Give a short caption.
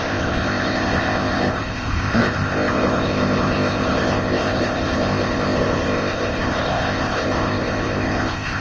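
Motorized bicycle's small engine running under way.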